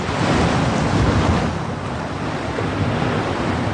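Sea waves breaking and washing up a sandy beach: a steady rush of surf that swells a little in the first two seconds.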